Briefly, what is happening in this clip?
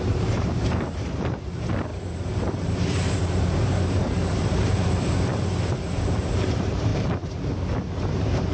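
Truck engine running steadily at speed, heard from inside the cab, as a low drone under road and wind noise, with scattered knocks and rattles.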